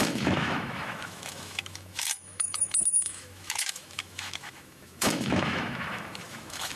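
Two rifle shots about five seconds apart, each with an echo trailing off for a second or more. Between them come light clicks and a brief high metallic ring.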